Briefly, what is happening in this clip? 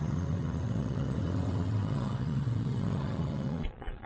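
A tractor engine running steadily at a low, even pitch.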